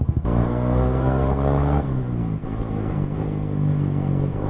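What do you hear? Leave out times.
Suzuki GSX-S125's single-cylinder four-stroke engine running under way.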